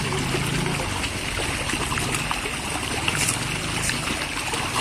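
Pond water splashing and trickling around people wading through an earthen fish pond and working a net. Small, scattered splashes sound over a steady wash of water.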